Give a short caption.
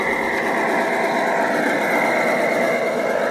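Diesel engine sound from the ESU sound decoder in a gauge 1 Märklin model of an SNCB Nohab locomotive, played through the model's small onboard speaker while the train runs.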